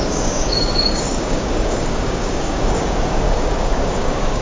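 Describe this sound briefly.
Outdoor ambience: a steady low rushing noise with scattered high, thin chirps that come irregularly.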